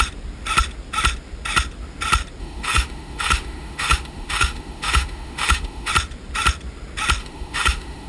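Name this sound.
airsoft rifle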